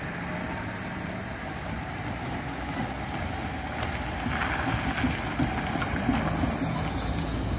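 Cars driving over a railway level crossing, engine and tyre noise growing louder as one passes close near the end, with wind buffeting the microphone.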